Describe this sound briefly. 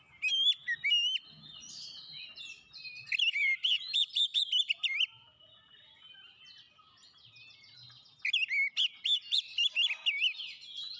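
Oriental magpie-robin (kacer) singing loudly.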